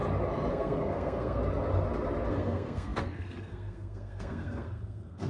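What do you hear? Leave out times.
Passenger lift travelling between floors.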